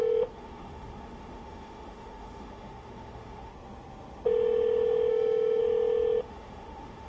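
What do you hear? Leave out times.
Telephone ringback tone heard over the phone line.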